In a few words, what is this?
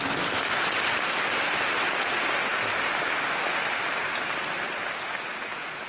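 applause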